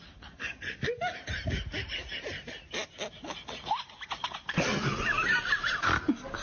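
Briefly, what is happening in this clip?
People laughing in several stretches.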